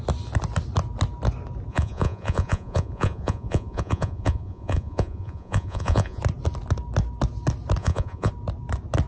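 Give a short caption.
Fingertips tapping and scratching quickly on a grey fabric-covered hard case close to the microphone.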